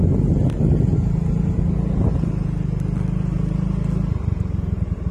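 Small motor scooter engine running at riding speed with a steady low hum; the engine note drops lower near the end.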